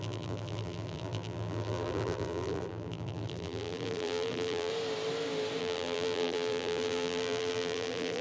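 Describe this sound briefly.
Mini rod pulling tractor engines under full load at high rpm.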